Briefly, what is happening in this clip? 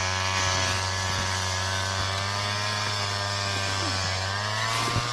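An engine running steadily.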